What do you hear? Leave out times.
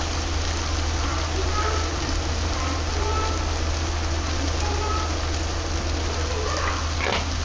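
Chopped onions and tomatoes sizzling steadily as they fry in oil in a nonstick kadai.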